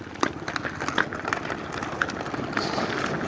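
Inline skates rolling over rough pavement: a steady rolling hiss broken by irregular clacks and scrapes.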